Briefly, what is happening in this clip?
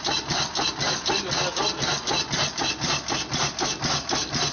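A 1905 MAN DM10 diesel engine running steadily.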